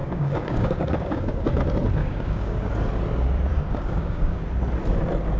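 Longboard wheels rolling over rough, patched tarmac with a steady low rumble, broken by short clicks and knocks as they cross cracks and joints, several of them a second or two in.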